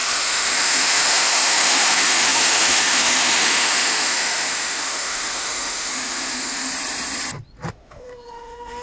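Water from a garden hose spray nozzle rushing into a bucket, a steady gush that cuts off abruptly about seven and a half seconds in, followed by a few light clicks and knocks.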